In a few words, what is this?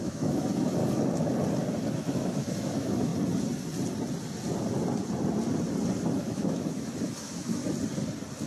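wind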